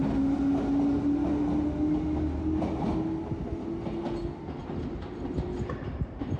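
Enshu Railway 1000 series resistance-controlled electric train pulling away: a motor whine rises slowly in pitch and drops out about four and a half seconds in, while the wheels clack over the rail joints. The sound fades as the train draws off.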